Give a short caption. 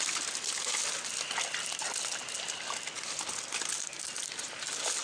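Water splashing and sloshing as fish thrash in a cast net being gathered up in shallow water, with irregular splashes, drips and crackles of the wet net.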